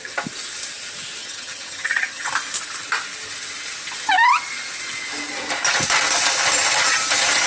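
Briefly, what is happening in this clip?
Diced potatoes and onions frying in oil in an aluminium kadhai, stirred with a steel spatula that scrapes and knocks against the pan.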